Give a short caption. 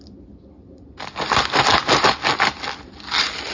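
Chef's knife sawing through a ripe tomato on a bamboo cutting board in quick, soft strokes.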